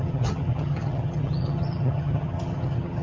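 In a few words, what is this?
wrench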